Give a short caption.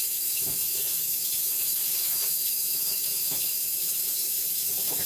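Kitchen tap running steadily into a sink, with a few soft knocks.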